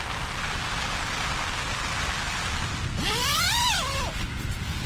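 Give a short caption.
Heavy rain falling steadily, a dense even hiss, starting after a brief silent gap.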